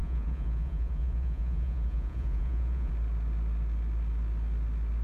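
Steady low drone of a Honda Civic's supercharged D16Y8 SOHC engine, heard inside the cabin with road noise. The car is cruising at highway speed on light throttle while a freshly installed SpeedFactory Street Savage camshaft beds in.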